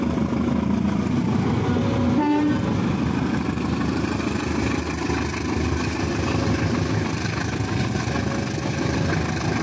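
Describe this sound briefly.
A passenger train hauled by a CC 204 diesel-electric locomotive rolls past with a steady rumble of wheels on the rails.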